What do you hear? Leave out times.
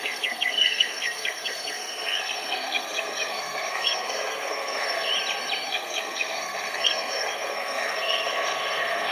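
High, rapid chirping and trilling at the trackside.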